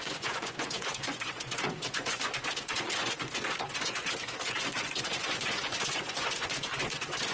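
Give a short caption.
Hail and heavy rain hitting the roof and windows of a vehicle, heard from inside the cab: a dense, unbroken clatter of impacts.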